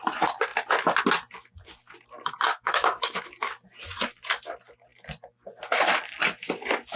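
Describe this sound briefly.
Cardboard and paper packaging inserts being pulled and torn out of a toy playset, crinkling and tearing in irregular spurts.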